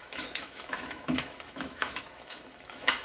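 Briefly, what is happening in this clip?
Wooden spatula stirring mussels in their shells and shrimp in a frying pan: irregular clacks and scrapes of shell against shell and the pan, a few sharper knocks among them.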